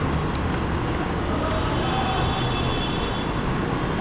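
Steady low rumble and hiss of background noise, with no speech and no distinct events.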